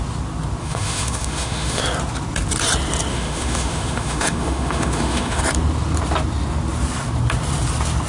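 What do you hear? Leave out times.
Baseball trading cards being handled and flipped through by hand: irregular sharp clicks of card stock snapping against card stock, with soft rustling between them.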